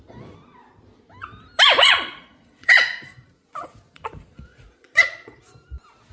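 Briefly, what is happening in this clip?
Excited Pomeranian puppy barking.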